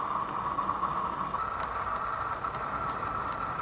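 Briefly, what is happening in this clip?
Jet airliners arriving overhead: steady jet engine noise, a low rumble under a constant high whine.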